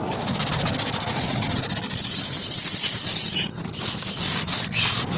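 Rag rubbed quickly over the metal of a car's in-tank fuel pump and sender assembly, a rapid scrubbing hiss with a brief break a little past halfway.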